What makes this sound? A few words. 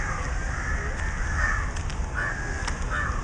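crow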